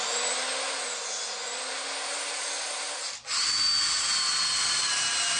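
Power drill boring pilot holes in timber door-frame pieces. The motor spins up and runs steadily for about three seconds, stops for a moment, then runs again for about two more seconds and cuts off.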